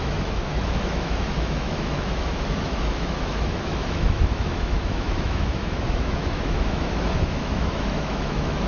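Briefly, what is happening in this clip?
Tropical-storm-force hurricane winds with driving rain, a loud, steady rush of noise with wind buffeting the microphone.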